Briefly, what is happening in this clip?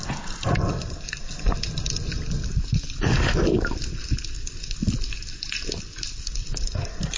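Underwater sound through an action camera's housing during a freedive: a steady watery wash with scattered clicks and taps.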